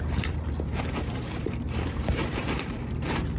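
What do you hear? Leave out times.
A Doberman eating: wet chewing and crunching of kibble and cooked meat-covered bones, heard as irregular clicks and cracks.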